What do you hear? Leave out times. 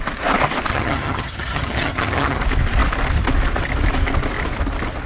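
Wind buffeting the action camera's microphone on a fast mountain-bike descent, mixed with the tyres crunching and the YT Decoy Core 3's chain and frame rattling over loose rock.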